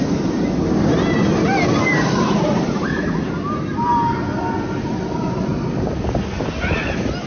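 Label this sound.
roller coaster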